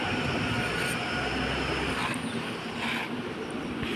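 Steady low background rumble, with a few faint clicks.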